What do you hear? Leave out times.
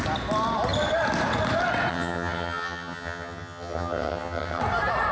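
A basketball dribbling and bouncing on a hardwood gym floor during play.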